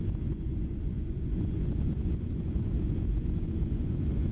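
Steady low rumble inside the passenger cabin of a Boeing 737-800 in flight, from its CFM56-7B turbofan engines and the air rushing past the fuselage.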